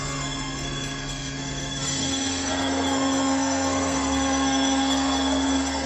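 CNC router spindle engraving a sheet of acrylic: a steady high whine over a low hum that shifts pitch in steps as the head moves. The cutting hiss gets louder about two seconds in.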